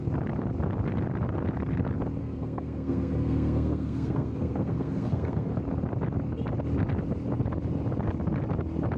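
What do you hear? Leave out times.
Wind rushing over the microphone while riding pillion on a moving motorcycle, with the motorcycle's engine running steadily underneath.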